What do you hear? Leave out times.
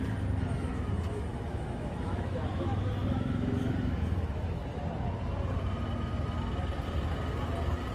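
Busy roadside traffic: a steady engine rumble with a few held horn notes, and people talking in the background. A knife chops on a steel plate.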